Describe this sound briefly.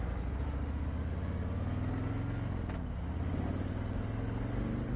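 Harley-Davidson Street Glide's V-twin engine accelerating away from a stop.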